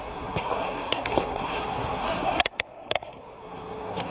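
Sea surf washing on the rocks with wind on the microphone, a steady rushing noise. A few sharp clicks come about two and a half to three seconds in, and the rushing briefly drops away after them.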